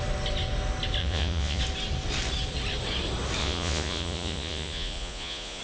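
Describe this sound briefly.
Tropical rainforest ambience.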